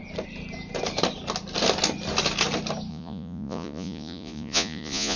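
Clear plastic blister packaging crackling and clicking in irregular clusters as it is slid out of a cardboard toy box and an action figure is pulled free of it.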